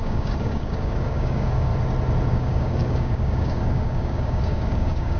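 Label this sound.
bus engine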